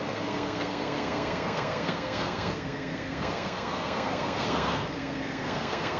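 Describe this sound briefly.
Rail track tamping machine at work: its diesel engine runs steadily with its pitch and level swelling and easing, and short, sharp hisses of released air break in several times.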